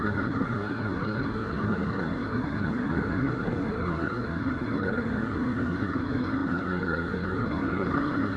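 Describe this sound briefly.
Yamaha XTZ 250 Ténéré's single-cylinder engine running at low road speed.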